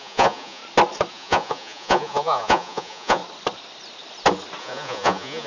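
A hammer striking wooden beams in a steady run of sharp blows, about two a second, with a short pause a little past the middle.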